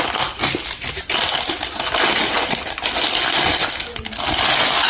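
Packaging crinkling and rustling as drone accessories are unwrapped and handled, coming and going, loudest from about one and a half to three and a half seconds in, with a few sharp clicks.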